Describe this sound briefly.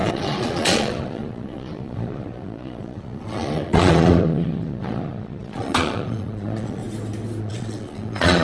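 Sharp knocks and thuds of knives on beef and a butcher's board, about seven in all.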